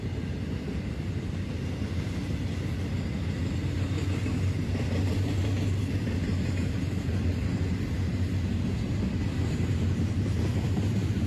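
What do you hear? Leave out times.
Florida East Coast Railway intermodal freight train rolling past.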